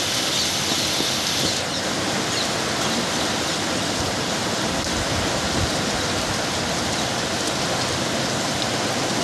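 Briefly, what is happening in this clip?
Heavy rain falling steadily on roofs and a flooded street, an even hiss.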